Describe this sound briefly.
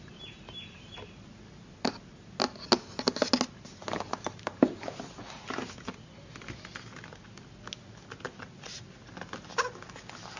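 Close-up handling of an iPad box and tablet: scattered light taps, clicks and rustles of cardboard as the box lid is worked off and the iPad is lifted out.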